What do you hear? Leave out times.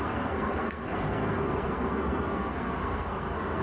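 Steady street traffic noise from nearby vehicles.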